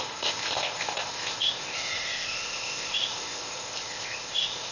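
A young raccoon picking dry cat kibble out of a bowl and crunching it, with a few sharp clicks in the first second or so. Behind it runs a steady high-pitched insect chorus, with short bird chirps every second or two and a brief warble around the middle.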